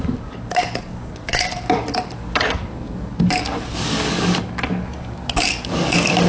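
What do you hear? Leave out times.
Short whirring bursts and clicks of a cordless drill-driver driving small screws through plastic lids into wood.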